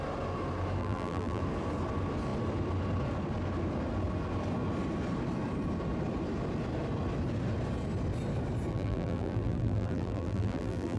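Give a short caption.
Union Pacific double-stack container freight train passing: a steady loud rumble and clatter of steel wheels on the rails, with scattered clicks.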